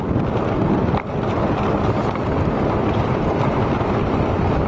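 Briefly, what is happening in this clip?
Wind buffeting the microphone of a camera riding on a moving bicycle, a steady rushing noise with a few brief dips, mixed with tyre and road noise.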